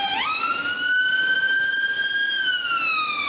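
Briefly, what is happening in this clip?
Heavy rain pouring down steadily.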